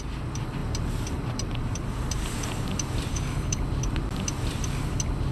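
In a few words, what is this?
turn signal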